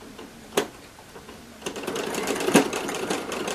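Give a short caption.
Home sewing machine doing free-motion embroidery: a few separate clicks.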